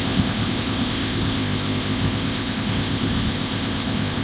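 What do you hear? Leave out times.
Inside an LA Metro Gold Line light rail car running between stations: a steady rumble of the train under way with a constant low hum.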